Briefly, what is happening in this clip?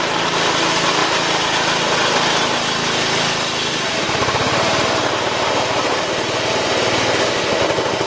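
Small single-cylinder petrol engine running steadily while driving a Ford car air-conditioning compressor used as an air pump.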